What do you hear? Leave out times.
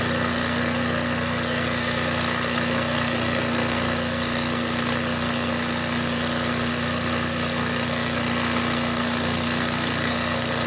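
Air-cooled single-cylinder diesel generator engine running steadily under heavy electrical load at its governed speed for 60 Hz output.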